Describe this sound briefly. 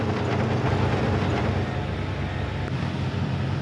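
Diesel engines of earthmoving machines, a crawler loader and a skid-steer loader, running steadily with a low engine drone.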